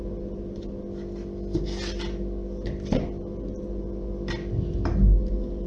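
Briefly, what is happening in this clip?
Kitchen knife cutting raw chicken hearts in half on a wooden cutting board: a few scattered taps of the blade against the board over a steady hum.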